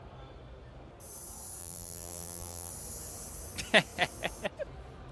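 A steady high-pitched hiss that starts abruptly about a second in and cuts off sharply some three seconds later.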